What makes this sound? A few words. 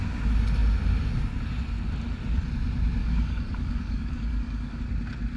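motorcycle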